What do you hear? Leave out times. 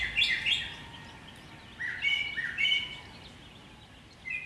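Birds calling: a few faint chirps.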